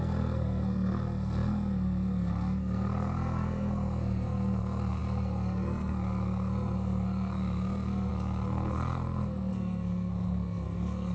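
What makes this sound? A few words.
ATV engine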